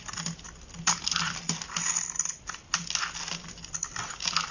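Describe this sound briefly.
A utility-knife blade scraping and shaving a bar of soap into crumbles and thin curls.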